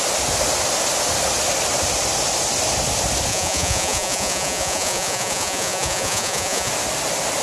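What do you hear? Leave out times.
Waterfall cascading down rock slabs: a steady, close-up rush of falling and splashing water.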